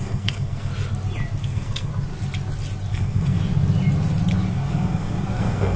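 A person chewing while eating a meal of rice and fish curry, with scattered small mouth clicks over a steady low hum.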